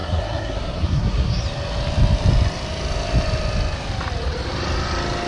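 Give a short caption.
A motor engine running steadily.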